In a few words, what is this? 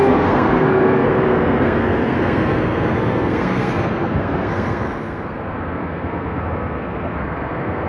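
bus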